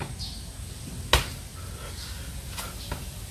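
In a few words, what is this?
burpees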